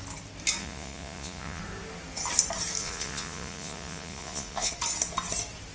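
Light clinks and scrapes against a metal cooking pot while fried onions are mixed into cooked rice by hand, a few scattered taps, with a cluster in the latter half, over a low steady hum.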